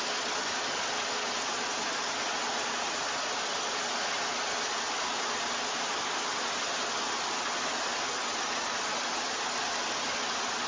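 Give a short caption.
Combine harvester running steadily: a loud, even hiss with a faint steady engine hum underneath.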